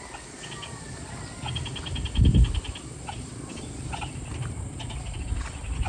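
Outdoor field ambience: a low rumbling noise with one louder low burst about two seconds in, a rapid high chirping trill for about a second, and scattered short chirps.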